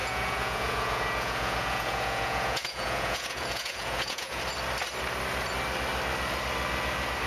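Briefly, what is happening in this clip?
Hydraulic rail spike-pulling machine at work: its engine runs steadily under a constant clatter of metallic clanks and clinks as the pulling jaws grip and draw spikes from the ties.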